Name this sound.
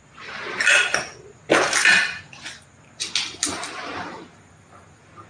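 footsteps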